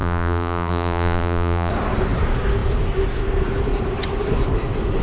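Wind rumbling on a GoPro's microphone while cycling, with a steady mid-pitched hum and a single sharp click about four seconds in.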